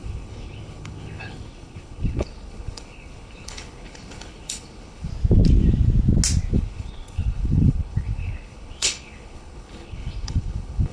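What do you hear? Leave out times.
Chef's knife chopping an onion on a stone worktop.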